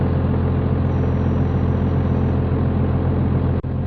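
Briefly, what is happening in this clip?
Crane truck's diesel engine running steadily while it drives the hydraulic loader crane.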